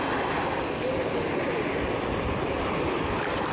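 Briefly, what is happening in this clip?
Small sea waves washing and lapping, a steady watery wash with a few faint clicks.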